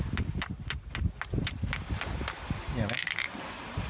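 A hard fragment knocking against oyster shells stuck to a beach rock: about ten sharp, clinking taps in two seconds, then a short scrape a little after three seconds.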